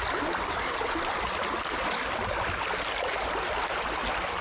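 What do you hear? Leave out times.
Shallow stream running over a stony bed: a steady rush of water, with a few faint clicks.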